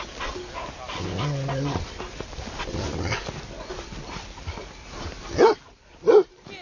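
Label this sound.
sheep flock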